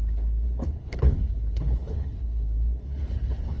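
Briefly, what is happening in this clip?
Off-road vehicle's engine rumbling in low gear as it crawls over rock ledges, swelling several times as it is given throttle to climb. A few sharp knocks and clunks cut through.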